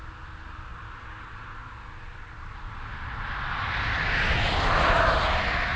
Traffic on the highwaylike E 421. Recorded in spring in the early afternoon.
Projekt - Klangraum Our - topographic field recordings, sound art objects and social ambiences
Luxembourg, 2 June 2011